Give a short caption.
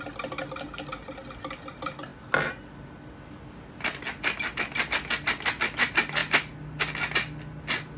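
A wire whisk beating egg yolks in a stainless-steel bowl makes a quick metallic rattle, with the bowl ringing, ending in a knock.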